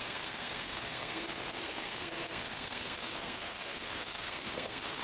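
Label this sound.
Lego motor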